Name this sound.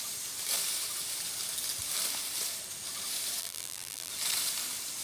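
rice stalks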